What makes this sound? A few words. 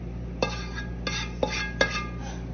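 cutlery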